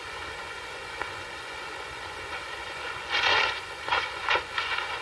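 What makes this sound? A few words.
rustling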